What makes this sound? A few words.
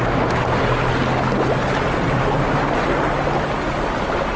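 waves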